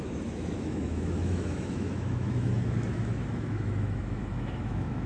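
Low, steady engine rumble that swells a little in the middle.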